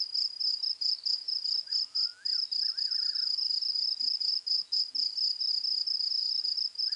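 Night insects chirping in a fast, steady, high-pitched pulse. A fainter wavering, whistle-like call sounds underneath about one and a half seconds in and again near the end.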